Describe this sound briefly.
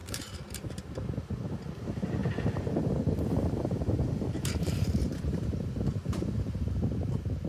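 Handling noise from a die-cast toy double-decker bus being turned over and moved about on a desk mat: a few light clicks.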